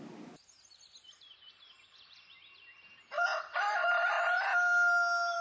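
Rooster crowing: one long crow starting about halfway in, rising in steps, then held steady and dropping off at the end. Faint high chirping comes before it.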